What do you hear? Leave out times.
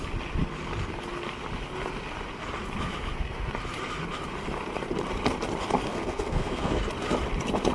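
Electric unicycle riding over a rough dirt path: wind rumbling on the microphone, with a continual crunch and frequent knocks and rattles from the tyre on the uneven ground.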